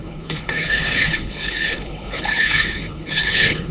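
A spoon scraping round the bottom of a pot in repeated strokes, about one a second, while stirring hot milk with lemon water so that it curdles into chhena for rasgulla.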